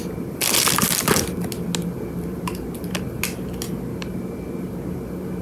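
Plastic crinkling for just under a second, about half a second in, ending in a sharp snap, followed by a few faint clicks from handling makeup.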